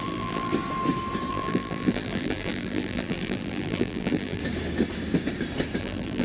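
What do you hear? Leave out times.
Long passenger train of couchette coaches rolling past, its wheels clattering rhythmically over the rail joints over a low rumble.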